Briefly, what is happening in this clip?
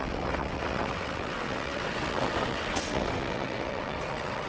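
Freightliner FL80 dump truck driving slowly with its diesel engine running steadily and tyres rolling over gravel.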